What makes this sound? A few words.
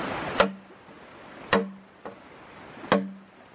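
knife chopping bamboo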